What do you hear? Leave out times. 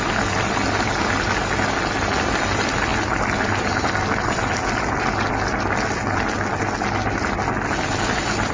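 Fish stewing in vinegar broth in an aluminium pot, the broth boiling steadily.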